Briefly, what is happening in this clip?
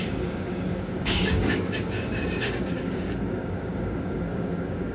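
Running noise of a Long Island Rail Road M7 electric railcar heard inside its small restroom: a steady low rumble with a faint hum.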